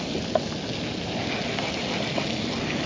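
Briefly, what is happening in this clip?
Steady splashing hiss of a pond fountain.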